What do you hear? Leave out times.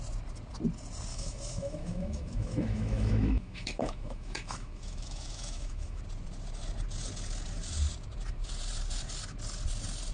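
Felt-tip marker rubbing across colouring-book paper in short scratchy strokes.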